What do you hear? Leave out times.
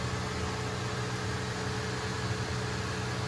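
Electric hair clippers running with a steady, unbroken buzz.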